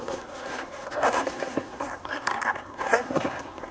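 A bolt being threaded by hand into a threaded insert in a plywood board, giving a few short, faint scrapes and rattles.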